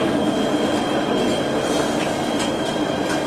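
Alstom Citadis tram running along street track, heard from inside the driver's cab: a steady rolling rumble with a steady high whine above it and a few sharp clicks from the wheels and rails.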